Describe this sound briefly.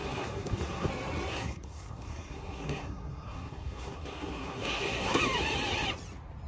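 Traxxas TRX-4 2021 Bronco RC crawler's electric motor and geared drivetrain whining as it crawls over rocks.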